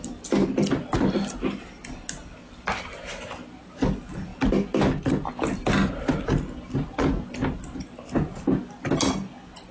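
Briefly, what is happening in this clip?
Table and utensil sounds: a plastic container knocked and tapped as cooked rice is turned out into leftover soup broth in a plastic meal-kit tray.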